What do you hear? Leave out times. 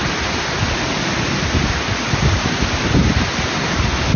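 Waterfall: a steady, even rush of falling water plunging onto rocks and into a pool.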